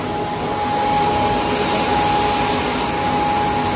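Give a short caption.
KÜNDIG Perfect-3 wide-belt sanding machine running with a steady high hum, feeding a wood board through its cross-belt sanding and texturing-brush units.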